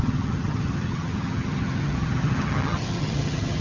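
An engine idling steadily, a low, even running sound with a fast regular pulse.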